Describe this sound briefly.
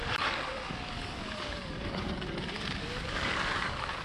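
Ski edges carving and scraping across snow, hissing in surges that rise and fall with each turn, over low wind buffeting on the microphone.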